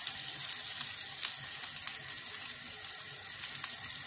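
Butter sizzling as it melts and foams in a frying pan: a steady high hiss with scattered small crackling pops.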